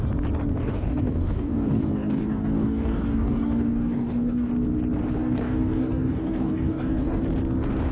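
Yamaha R15's single-cylinder engine running at a fairly steady cruising pace, its note stepping slightly about one and a half seconds in, under heavy wind noise on the microphone.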